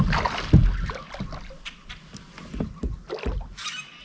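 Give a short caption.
Hooked bass thrashing at the surface beside a kayak while being reeled in.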